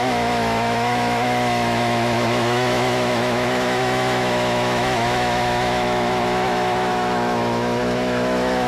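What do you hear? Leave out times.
Petrol backpack brush cutter running with a weeding head, churning soil and grass.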